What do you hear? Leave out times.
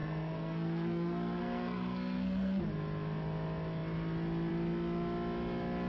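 Porsche GT4's flat-six engine heard from inside the cockpit at full throttle, revving up through the gears with a sudden drop in pitch at each upshift.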